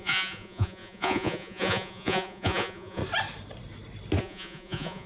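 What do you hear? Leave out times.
A metal spoon scraping ginger paste out of a small glass jar and tapping against the jar and the clay tagine: a string of short clicks and scrapes.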